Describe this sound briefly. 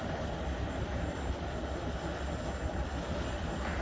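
Fuel tanker truck's diesel engine idling with a steady low rumble.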